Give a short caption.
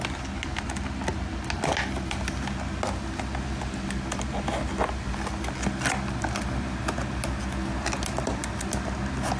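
Clear plastic packaging of a new light dimmer being handled and pried open: irregular sharp clicks and crackles.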